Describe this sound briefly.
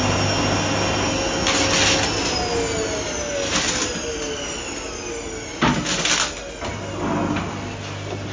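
Things being moved about in an open fridge: several short knocks and clatters of jars, bottles and cartons against the shelves and door racks.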